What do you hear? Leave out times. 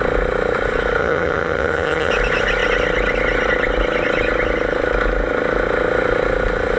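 Go-kart engine running steadily under throttle, heard on board at racing speed.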